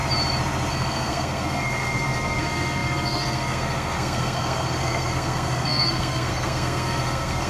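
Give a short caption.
US Jetting 4018 truck-mounted sewer jetter running steadily, a level mechanical drone. A few short high chirps sound over it now and then.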